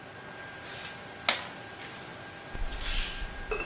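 Mostly quiet workshop room tone, with a single sharp click about one and a half seconds in. From about three seconds there is soft handling noise, and near the end a light metallic clink, as hands work with the metal engine cylinders and piston rings.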